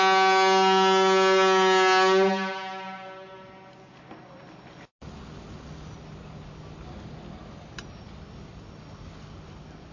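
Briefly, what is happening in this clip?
Ship's horn on the old pilot cutter Castor.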